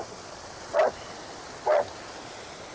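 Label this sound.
dog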